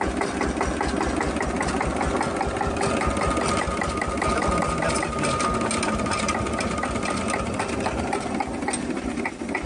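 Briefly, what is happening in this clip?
Cunewalder single-cylinder hopper-cooled diesel engine idling very slowly, at just under 400 rpm.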